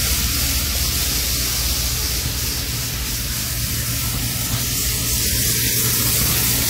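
Tomix 98647 N-scale bullet train running on its track: a steady hiss that is mostly wheel noise rather than a motor buzz.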